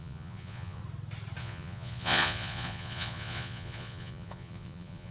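A sudden loud crackling of dry leaves and twigs about two seconds in, lasting about a second, over a steady low engine-like hum.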